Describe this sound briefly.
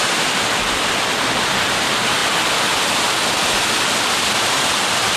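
Waterfall cascading down a steep rock face, a steady, unbroken rushing of falling water.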